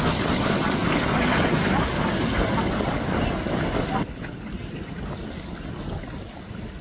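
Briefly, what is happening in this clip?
Wind buffeting the microphone over the rumble of a boat on open water.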